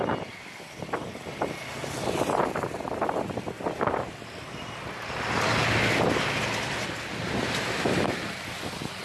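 Gusty wind buffeting the microphone ahead of a storm, surging and dropping in gusts, over the noise of road traffic passing.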